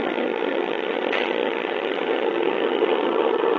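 Lionel Amtrak Acela model locomotives' onboard sound system playing its electric prime-mover sound just after startup: a soft, steady electric-motor whir and hum that builds slightly louder, with a single click about one and a half seconds in.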